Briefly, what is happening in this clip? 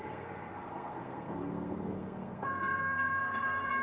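Distant rumble of an approaching diesel freight train.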